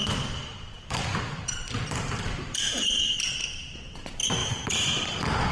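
Basketball dribbled on a hardwood gym floor, sharp irregular bounces mixed with short high sneaker squeaks as the players cut and drive.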